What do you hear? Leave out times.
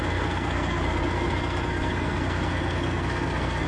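Semi truck's diesel engine running steadily at low revs, with a thin steady whine over it.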